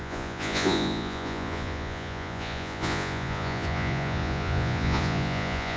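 Sharp thuds from two boxers sparring in gloves, three of them, the loudest about half a second in, over a steady low hum.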